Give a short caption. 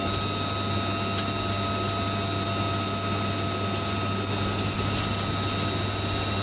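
UH-1 helicopter's turbine engines and rotor running steadily, a constant low drone under a steady high whine.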